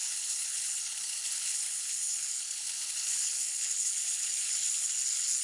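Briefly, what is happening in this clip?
Angle grinder with a thin cut-off disc running and cutting into the metal frame of a seat belt retractor, its motor pitch sagging and recovering as the disc bites.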